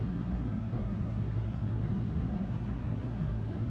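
Steady low machine hum with a few constant tones, unchanging throughout.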